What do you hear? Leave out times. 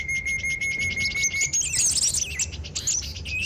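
Many small songbirds calling at once in a noisy, overlapping chorus. It is made of quick runs of short falling whistled notes, high chirps and trills.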